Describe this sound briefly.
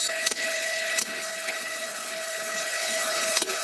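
Pneumatic nail gun firing now and then into pine boards, a sharp snap each time, mixed with wooden boards being handled and knocked together. A steady hum runs underneath.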